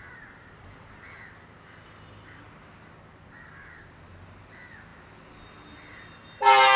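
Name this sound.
train horn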